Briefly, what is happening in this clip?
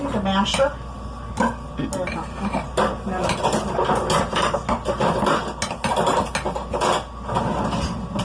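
A utensil stirring powdered sugar and shortening into frosting by hand in a glass bowl, with irregular clinks and taps against the glass.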